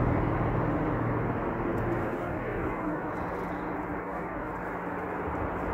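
Steady low background rumble with a faint hum, fading slightly, with no distinct sounds standing out.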